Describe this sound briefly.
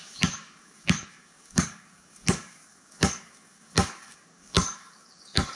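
Wood being chopped with an axe.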